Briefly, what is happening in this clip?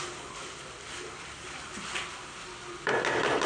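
Spaghetti with vegetables and chicken sizzling in a frying pan as a spatula stirs and tosses it.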